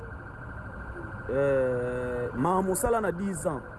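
A man's voice speaking, with one drawn-out, held vowel about one and a half seconds in, before more quick speech.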